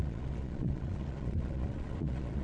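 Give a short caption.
A car's engine and tyres drone, heard from inside the cabin while driving in rain, with rain on the windscreen.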